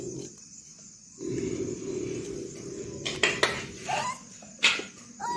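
A puppy whimpering in short, high, arching whines in the second half, with a few sharp taps or clicks among them.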